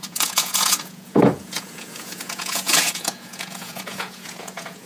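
Foil trading-card pack wrapper crinkling as it is cut open with scissors and handled, in two spells of rustling. A single short thump about one and a half seconds in is the loudest sound, with a faint steady hum underneath.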